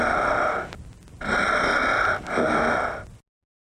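Three raspy, breathy gasps, the last two close together.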